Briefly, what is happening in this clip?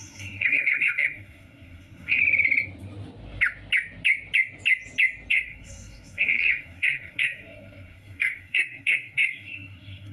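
Yellow-vented bulbul (trucukan), the female calling to a male.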